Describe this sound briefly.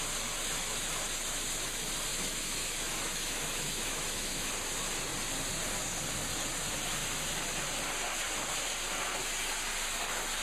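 Pressure washer jet spraying water over a car's engine bay: a steady hiss and spatter of water on the engine.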